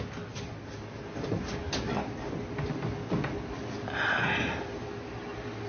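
Handling noise from a bundle of insulated wires being pushed and set into place along a metal ceiling rail: faint rustling and light clicks, with a louder rustle-scrape about three and a half seconds in.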